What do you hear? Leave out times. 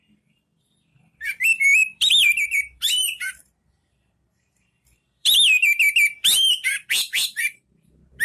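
Orange-headed thrush singing loud, full phrases of rapid, sliding whistled notes in three bursts.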